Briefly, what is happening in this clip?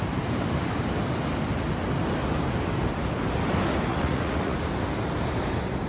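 Heavy ocean surf breaking and churning onto the beach, a steady rush of white water, with wind on the microphone.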